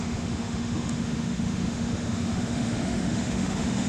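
A steady motor hum with an even background hiss that holds level throughout.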